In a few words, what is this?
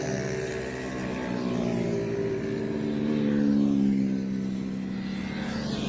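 motorcycle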